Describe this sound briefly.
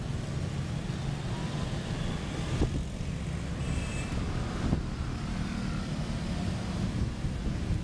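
Street traffic of motorbikes and cars going by.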